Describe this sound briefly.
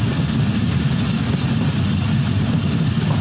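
Passenger train running steadily along the track, a continuous low rumble of wheels and rushing air heard from inside the coach.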